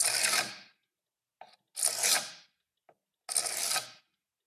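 Hand glue scraper drawn along a glued-up wooden board, scraping off dried excess glue in three strokes of under a second each.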